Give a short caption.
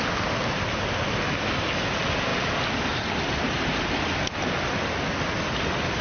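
Flash-flood mud-and-debris flow surging down a street: a steady rushing noise.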